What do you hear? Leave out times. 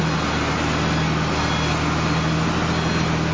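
Heavy diesel earthmoving machinery running with a reversing alarm giving steady repeated beeps.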